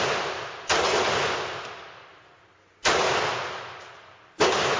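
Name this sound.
gunshot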